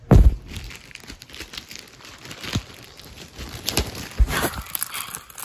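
Plastic packaging crinkling and rustling as a folded T-shirt in its clear bag is handled, with a loud thump about half a second in and a few sharp knocks later.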